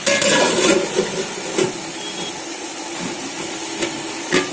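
Aluminium lid clattering down onto an aluminium cooking pot, with a short metallic ring about half a second in, then a single sharp tap near the end. Under it, a steady hiss from the chicken cooking in the pot.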